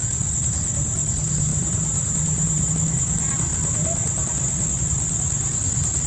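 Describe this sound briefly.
Insects chirring in a steady, high, unbroken drone, with a low steady rumble underneath.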